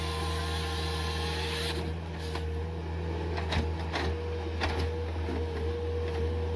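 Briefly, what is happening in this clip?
Bobcat S300 skid steer's diesel engine running steadily under hydraulic load, with a steady whine from the hydraulics as it works a grapple saw.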